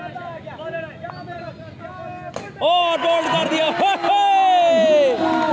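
Crowd babble, then a single sharp crack of a bat hitting a tape ball about two seconds in. Loud, excited commentary follows it over the crowd.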